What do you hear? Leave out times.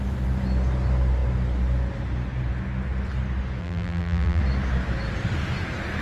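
Road traffic.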